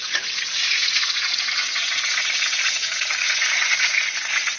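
Dried red chillies and whole cumin seeds sizzling steadily in hot mustard oil in a metal kadhai, being fried until they turn red, with a few scrapes of the spatula near the start.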